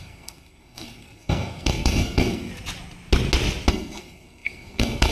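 Boxing gloves striking focus mitts, a sharp slap with each punch. The punches come in quick runs of two or three with short pauses between them, starting about one and a half seconds in.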